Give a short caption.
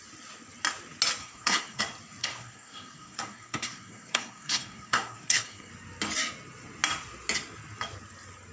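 Metal spatula scraping and clinking against a frying pan as chopped capsicum is stirred, in irregular strokes over a faint steady sizzle of frying.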